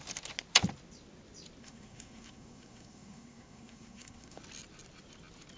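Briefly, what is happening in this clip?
Dry bamboo strips rustling and clacking as they are handled by hand, in irregular scratchy bursts with sharp clicks.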